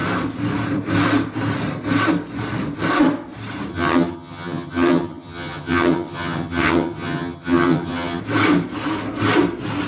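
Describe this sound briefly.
Hand rip saw ripping a softwood board lengthwise, cutting out a leg blank.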